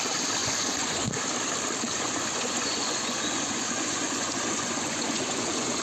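Small rocky forest stream running and trickling over stones in little cascades, a steady rush of water. One short knock about a second in.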